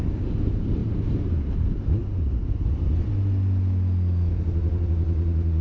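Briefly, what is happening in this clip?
Wind buffeting the microphone of a helmet-mounted camera while riding a Honda CB600F Hornet, with the bike's inline-four engine underneath.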